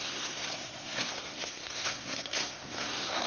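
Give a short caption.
Dry leaves rustling and crackling as young macaques scamper and scuffle over leaf litter and concrete, with scattered light taps and clicks.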